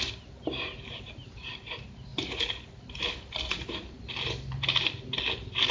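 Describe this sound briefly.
Pestle grinding and crushing peanuts and chilies in a cobek mortar to make rujak spice paste.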